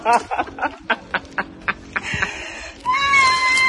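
A woman laughing in quick bursts that thin out into short breathy gasps, then a long high-pitched wail, held for about a second near the end and dropping in pitch as it breaks off.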